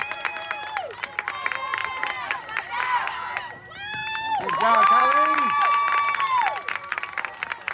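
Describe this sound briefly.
Softball crowd cheering and shouting.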